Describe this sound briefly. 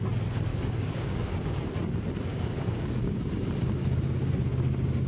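A vehicle driving on a gravel road: a steady engine drone under a rumble of tyres on gravel and wind on the microphone.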